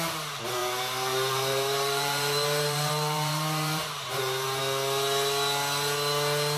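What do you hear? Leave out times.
Two-stroke Vespa scooter engine with a VMC GS125 cylinder kit and SIP Road exhaust, running on a roller dyno.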